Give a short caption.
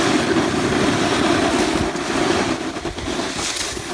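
Steady rushing scrape of gliding downhill over snow, with wind buffeting the microphone.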